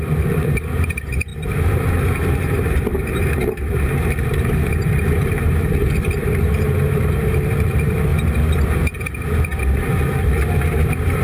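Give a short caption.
Dirt-track race car's engine heard from on board, running loud at racing speed.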